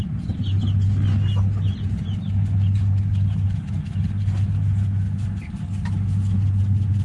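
A motor running steadily with a low hum.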